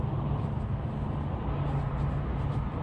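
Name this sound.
metal clink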